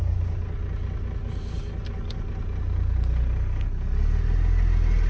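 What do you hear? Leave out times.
Keys jingling and clicking at the ignition.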